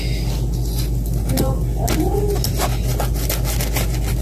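Pizza cutter rolling through a quesadilla on a plate: quiet scraping with scattered light clicks that come more often in the second half, over a steady low hum.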